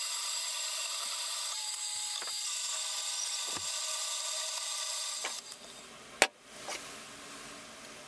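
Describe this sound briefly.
Band saw cutting through a cast-aluminum hatchet handle.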